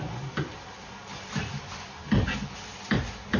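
Kitchen knife slicing mushrooms on a plastic cutting board: about six sharp taps of the blade hitting the board, irregularly spaced.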